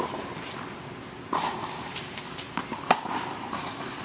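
Tennis balls being hit and bouncing on an indoor court: four or five sharp knocks, each followed by a short ring of echo, the loudest about three seconds in.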